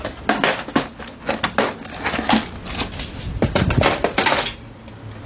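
Rummaging through plastic craft storage: a clear plastic box is pulled from a shelf and its contents rattle and clack, with plastic bags crinkling, in a busy run of small knocks that stops about four and a half seconds in.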